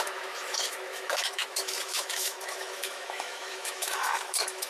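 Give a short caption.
Kitchen handling sounds: a sheet of cooking paper rustling and crinkling as it is handled, with light clicks and taps on the counter, over a faint steady hum.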